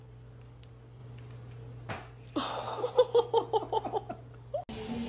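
A person laughing in a quick run of 'ha-ha' pulses for about a second and a half, just after a single sharp sound at about two seconds in; before that, only a low steady room hum.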